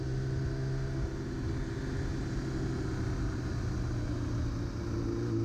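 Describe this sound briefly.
Honda CBR1000RR Fireblade inline-four engine under way, heard from a helmet chin mount.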